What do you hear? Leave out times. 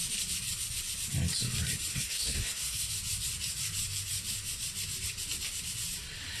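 Charcoal stick scratching across drawing paper in quick, even back-and-forth shading strokes, laying in dark tone.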